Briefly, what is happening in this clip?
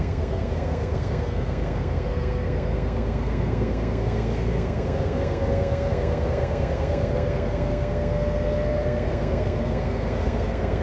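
Scania N230UD double-decker bus heard from inside while under way.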